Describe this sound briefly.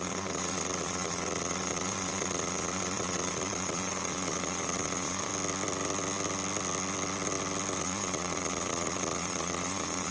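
Thunder Tiger two-stroke glow (nitro) engine in an RC buggy running at a steady idle, its pitch holding even throughout with no revving.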